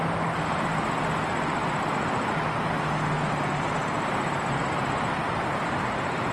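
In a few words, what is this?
ambience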